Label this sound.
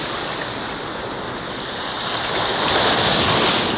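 ocean waves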